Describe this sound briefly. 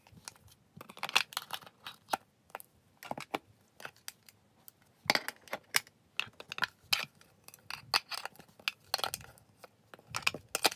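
Small metal pet-food tins clinking and tapping against each other and the tabletop as they are handled, stacked and set down. Sharp clicks come in irregular clusters with short pauses between them.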